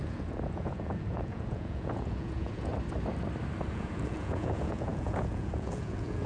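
Strong wind buffeting the microphone, with a Hino heavy truck's diesel engine running underneath as the truck drives past.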